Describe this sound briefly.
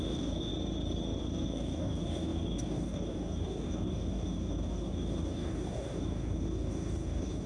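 A steady low rumble of outdoor noise on a handheld microphone.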